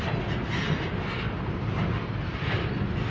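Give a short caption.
Freight train of covered hopper cars rolling across a steel truss trestle: a steady low rumble of wheels on the bridge.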